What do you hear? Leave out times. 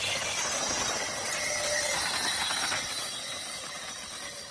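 A pair of water buffalo pulling a mekepung racing cart rush past on a dirt track: a loud rattling clatter of the cart and hooves, fading as they move off.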